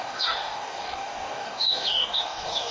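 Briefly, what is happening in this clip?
Small songbird chirping.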